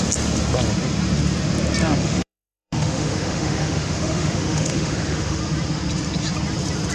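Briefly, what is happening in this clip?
Steady outdoor background of road traffic.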